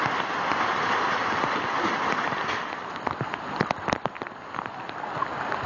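Heavy monsoon rain falling on standing floodwater, a steady hiss. After about three seconds the hiss thins and gives way to a patter of separate, sharper drops and splashes.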